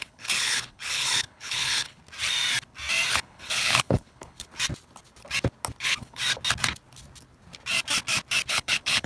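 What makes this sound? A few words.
rubber tyre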